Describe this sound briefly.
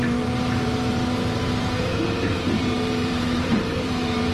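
Volvo 235EL excavator's diesel engine running at steady revs while the arm works a levelling beam, its pitch dipping slightly a couple of times under load.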